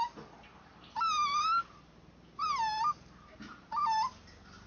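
Puppy giving four high-pitched whining cries, each under a second long and about a second apart; the longest, about a second in, rises slightly in pitch, while the others drop at the end.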